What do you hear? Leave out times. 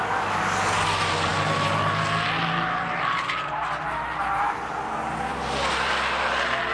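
Several sports cars' engines and exhausts passing one after another through a racing-circuit corner, revving up and down as they brake and accelerate out of the turn.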